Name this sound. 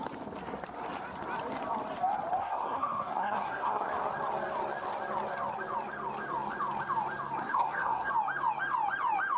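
police siren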